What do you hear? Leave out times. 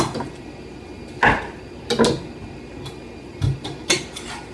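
Metal clinks and knocks from handling a sturdy metal potato ricer and a kitchen knife while ricing baked potatoes: a few separate sharp knocks.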